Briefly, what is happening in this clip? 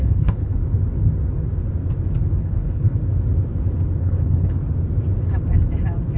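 Steady low rumble of road and engine noise inside a car cruising at highway speed.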